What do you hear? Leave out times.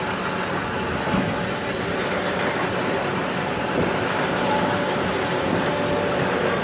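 Three coupled EF63 electric locomotives rolling slowly past with a steady electric hum that grows louder as they come close.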